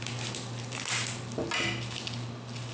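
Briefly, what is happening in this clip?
Plastic bubble wrap crinkling and rustling as it is handled and pulled off a packaged rod.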